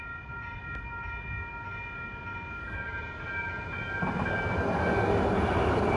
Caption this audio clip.
Light Rail Train Passing
VTA Light Rail crossing. Crossing Guard bell chiming loudly, and Doppler effect of train passing.
Recorded on a Samsung S8.
alarm, bell, Crossing, guard, rail, Train, Trains